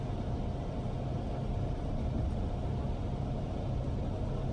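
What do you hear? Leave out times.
Steady low rumble of engine and road noise inside a moving bus's cabin.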